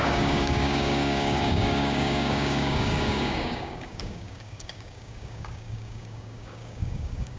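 An engine running steadily, fading out about four seconds in and leaving a faint low hum. A couple of knocks near the end.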